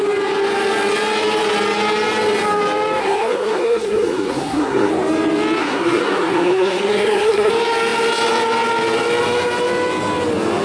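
600cc micro sprint cars racing on a dirt oval, their motorcycle-derived engines running at high revs in a continuous drone. The pitch falls and climbs again twice, about four and a half seconds in and near the end, as the cars lift off and get back on the throttle.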